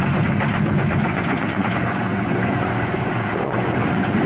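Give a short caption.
A small boat's outboard motor running steadily, a low even hum, with the rush of water and air around the moving boat.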